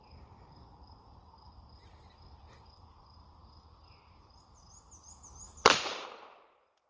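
A single 9mm pistol shot from a CZ 75 P-01 about five and a half seconds in, fired after a long hold on aim: a slow, deliberate trigger pull in an accuracy drill. Insects chirr steadily before it, and the shot's ring dies away in under a second.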